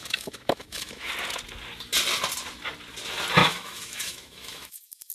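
Large boards being slid down a board ramp and set on a pallet: scattered knocks and a scraping rustle, with one sharp knock about three and a half seconds in. Just after four and a half seconds in, this gives way to a quick run of light ticks.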